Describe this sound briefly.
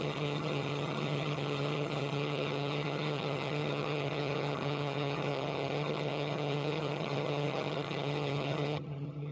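Floodwater rushing and pouring down a flight of stairs into a station passage: a loud, steady rush of water.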